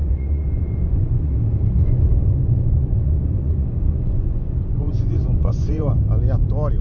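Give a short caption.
A car driving on city streets, heard from inside the cabin: a steady low rumble of engine and tyres.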